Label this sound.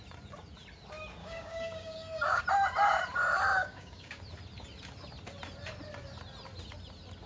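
rooster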